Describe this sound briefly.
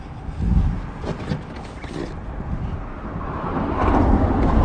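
Wind buffeting the microphone outdoors, rising and falling in gusts.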